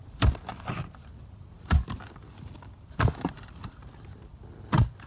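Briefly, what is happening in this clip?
A spade being driven into damp soil while a narrow trench is dug, giving sharp strikes at irregular intervals with softer scraping and scuffing of earth between.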